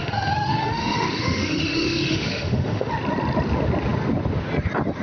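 Busy street traffic: motorcycle engines running past amid general road noise. A held, slightly rising tone sounds over the first two and a half seconds, and there is a sharp click about five seconds in.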